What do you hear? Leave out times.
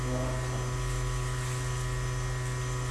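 Steady low electrical hum with several steady tones stacked above it, unchanging throughout.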